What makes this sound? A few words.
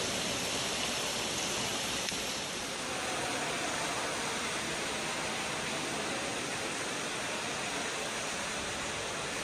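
rushing noise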